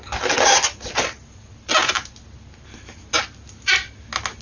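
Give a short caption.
Latex twisting balloons squeaking and rubbing in the hands while a permanent marker draws eyes on one: short scattered squeaks and rubs with quiet gaps between.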